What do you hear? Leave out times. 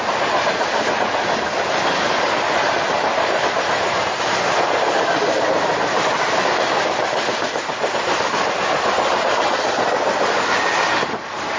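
Train of steel coal hopper cars rolling past, a steady rumble of wheels on rail with continual clickety-clack as the wheels cross rail joints.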